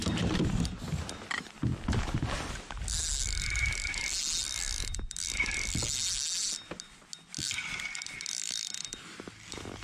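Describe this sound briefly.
Spinning fishing reel being cranked, retrieving line with a steady mechanical whir.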